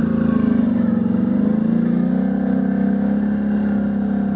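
Can-Am Outlander ATV engine running steadily while riding a trail, its pitch rising and falling a little with the throttle.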